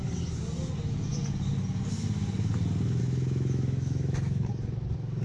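Small motorbike pulling a loaded street-vendor trolley runs past at close range, its engine loudest as it goes by about two and a half to three and a half seconds in, then easing off.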